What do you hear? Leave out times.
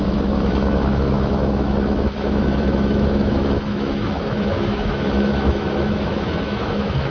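Helicopter flying close by, with the fast steady beat of its main rotor and the high whine of its turbine.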